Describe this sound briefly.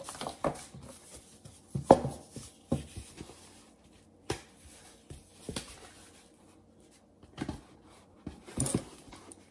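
Handling noises from unpacking and setting up a black velvet necklace display stand: scattered knocks, taps and rustles at irregular intervals.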